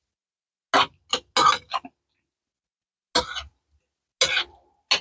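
A metal spoon stirring wet diced melon in a ceramic bowl, scraping and clinking against the bowl in about seven short strokes with silence between.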